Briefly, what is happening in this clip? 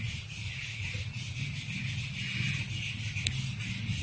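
Soft rubbing on drawing paper as a leaf is shaded, under a steady hiss.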